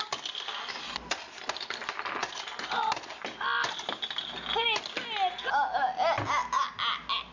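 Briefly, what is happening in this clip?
Quick, irregular clicks and clatter of Micro Drifters toy cars being fired from a rapid-fire launcher and knocking into a plastic playset, mixed with laughter and playful voice noises.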